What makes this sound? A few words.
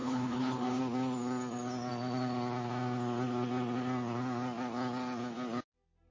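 bee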